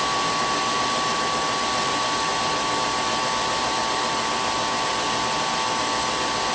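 Gas furnace running in heating mode with its panels off: a steady rush of air from the blower fan with a steady high hum over it.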